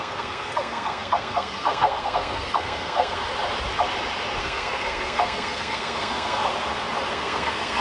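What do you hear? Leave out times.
Peppercorn A1 Pacific steam locomotive 60163 Tornado approaching and running past, its sound growing steadily louder.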